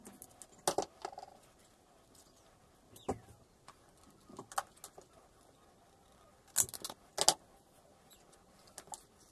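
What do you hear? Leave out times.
Scattered sharp clicks and clinks of small metal snap parts and a hand snap-setting pliers pressing fittings onto a leather strap, with soft rustling of the leather being handled.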